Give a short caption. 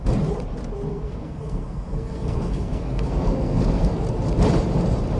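Sydney tram C 29, an 1898 Hudson Bros electric tram, rolling along the rails with a low rumble and rattle.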